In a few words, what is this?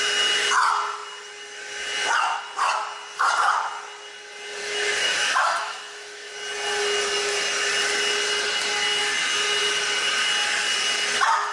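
vacuum cleaner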